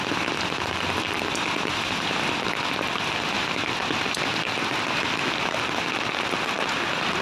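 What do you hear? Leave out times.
Steady rain falling.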